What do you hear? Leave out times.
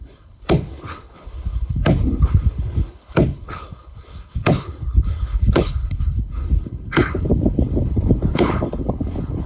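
Hatchet chopping into the base of a standing tree trunk.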